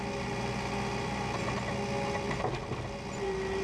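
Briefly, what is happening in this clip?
New Holland 170S skid steer's diesel engine running under load, heard from inside the cab, with a hydraulic whine that fades and comes back, changing pitch, as the loader arms lift the bucket to dump snow and the machine reverses.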